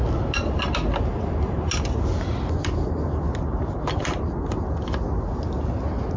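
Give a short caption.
Light metallic clicks and rattles of a timing chain and steel cam sprocket being worked back onto the camshaft of a Datsun L28 engine: a few scattered ticks over a low steady hum.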